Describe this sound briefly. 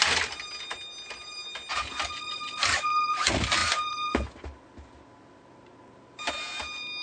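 Small servo-driven gymnast robots performing on rings, horizontal bar and floor: servo motors whining in bursts while the robots' frames and the apparatus rattle and clatter.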